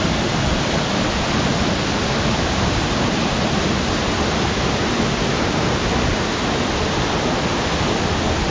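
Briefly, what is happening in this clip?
Waterfall cascading over boulders into a rock pool: a steady, loud rush of falling water.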